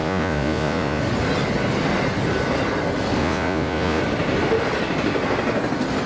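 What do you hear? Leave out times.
Intermodal freight train's cars passing at about 70 mph: a steady rush of steel wheels on rail with clickety-clack over the joints.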